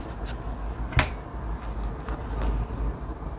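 Tarot cards being handled and laid on a table: a few soft clicks and one sharp card snap about a second in, over a low steady hum.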